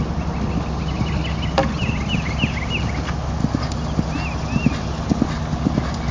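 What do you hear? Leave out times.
Hoofbeats of a cantering Belgian Warmblood horse on sand arena footing.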